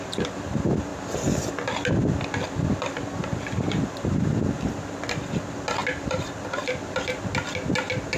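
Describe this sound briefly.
Eating from a glass bowl: a metal spoon clinking and scraping against the glass, with slurping and chewing as the porridge is tipped toward the mouth.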